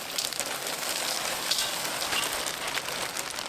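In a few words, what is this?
ground meat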